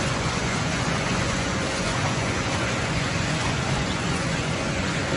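Small fountain jets in a pool, water splashing steadily, over a low steady hum.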